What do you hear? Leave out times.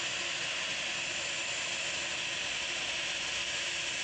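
Jet airliner's turbofan engines running at idle on the apron: a loud, steady rushing noise with a constant high whine.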